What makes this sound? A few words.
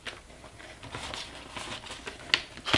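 paper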